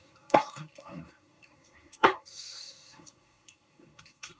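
Tableware clinking during a meal: two sharp clinks about a second and a half apart, the second louder, with faint eating noises in between.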